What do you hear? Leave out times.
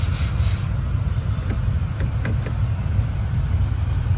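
Steady low rumble of a car on the move.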